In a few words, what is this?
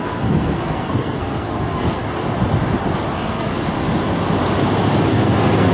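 jet engine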